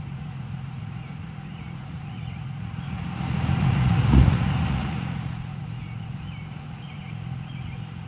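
A pickup truck drives up, its noise swelling for a couple of seconds, with a single door slam, the loudest sound, about four seconds in. A steady low hum runs underneath.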